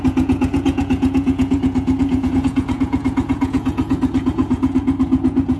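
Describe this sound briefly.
VST Shakti 130 DI power tiller's single-cylinder diesel engine running steadily, with a rapid, even beat of firing pulses.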